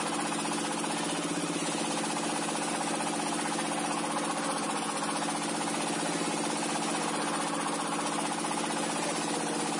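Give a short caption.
Single-cylinder 'dompeng' diesel engine running at a steady pace, driving a table-mounted circular saw as a heavy timber beam is fed to the blade: one even, unbroken mechanical drone.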